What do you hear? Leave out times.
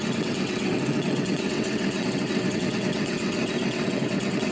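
Two-stroke chainsaw engine running steadily.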